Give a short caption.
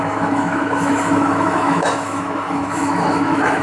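Prestige induction cooktop humming steadily while an omelette cooks in the pan.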